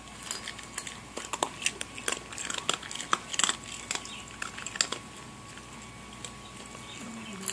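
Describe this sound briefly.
A puppy crunching dry kibble from a stainless steel bowl, with sharp crunches and clicks. It eats in several short spells with pauses between.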